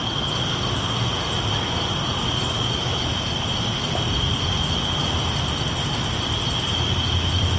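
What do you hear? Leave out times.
Night insects: crickets chirring in a steady high trill.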